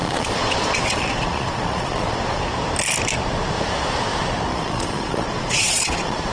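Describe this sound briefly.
Via ferrata carabiners clinking and scraping along the steel safety cable while climbing.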